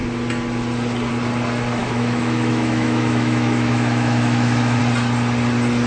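Crankshaft grinding machine running steadily, its electric motor humming as it works a journal on a BSA A65 crankshaft; the hum grows slightly louder.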